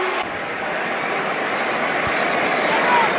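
Football stadium crowd noise: a steady din of many voices, with a brief click near the end.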